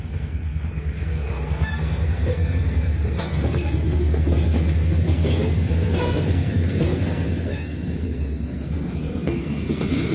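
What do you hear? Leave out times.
Freight cars of a passing freight train rolling by, their wheels clicking over the rail joints over a steady heavy rumble.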